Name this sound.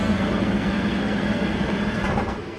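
hum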